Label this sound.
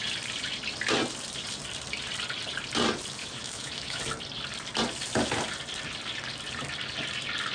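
frying oil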